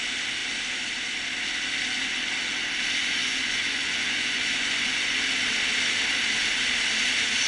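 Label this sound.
ATV engine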